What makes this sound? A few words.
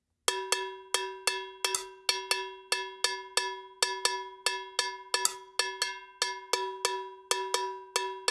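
cowbell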